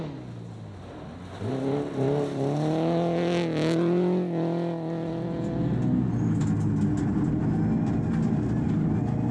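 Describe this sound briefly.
Subaru rally car's flat-four boxer engine driven hard, its note climbing and falling again and again through throttle and gear changes.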